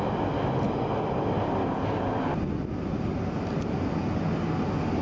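London Underground tube train noise: a loud, steady rumble inside a carriage running through a tunnel, cutting about halfway through to the slightly quieter sound of the train at a platform.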